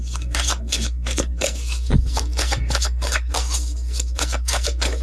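A tarot deck being shuffled and handled: a long, irregular run of short card flicks and clicks over a steady low hum.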